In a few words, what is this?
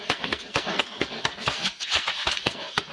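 punching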